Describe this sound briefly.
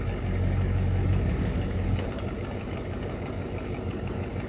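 The Ford F-250's 7.3-litre IDI V8 diesel engine running steadily as the truck crawls along a dirt trail, heard from outside at the front fender.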